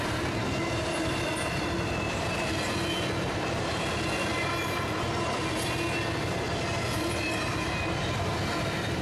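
Freight cars of a CSX intermodal train rolling steadily through a grade crossing: a continuous loud rumble of steel wheels on the rails, with faint steady squealing tones over it.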